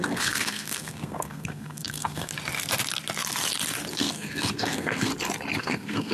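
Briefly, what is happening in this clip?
Close-miked eating: continual chewing and crunching of mouthfuls of rice with luncheon meat and rolled omelette, and spoonfuls of kimchi stew, in irregular moist clicks and crackles.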